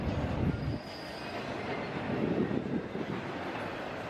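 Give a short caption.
Double-stack intermodal well cars rolling past at track side, a steady rumble of steel wheels on rail.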